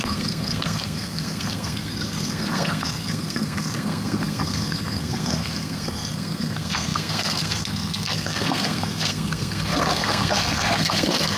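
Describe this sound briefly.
Shallow floodwater sloshing and splashing as people wade through it and dip woven bamboo fish baskets.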